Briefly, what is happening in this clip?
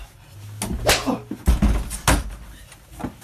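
A physical scuffle: a rapid run of sharp thuds, slaps and bumps with rushing whooshes, as a man is knocked against a wall and ends up on the floor.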